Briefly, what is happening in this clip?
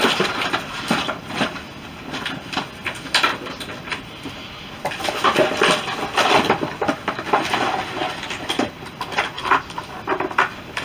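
Hands working at a plastic action-figure box and a stuck zip tie: scattered, irregular clicks, taps and rustles of plastic, with a few louder snaps.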